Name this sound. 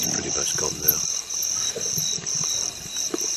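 night chorus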